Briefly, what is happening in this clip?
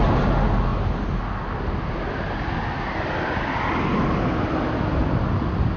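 Road traffic on a multi-lane avenue: cars and vans passing one after another, each swelling and fading over a steady low rumble.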